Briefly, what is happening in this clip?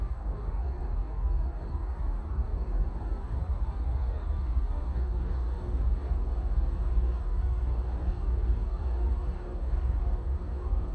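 Vaillant aroTHERM Plus 7 kW air-source heat pump outdoor unit running with a steady low rumble.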